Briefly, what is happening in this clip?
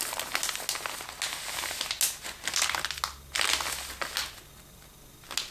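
Plastic snack packet crinkling in irregular bursts as hands handle it and pull its mouth open.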